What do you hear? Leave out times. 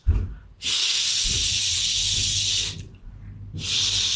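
A woman shushing with a finger to her lips.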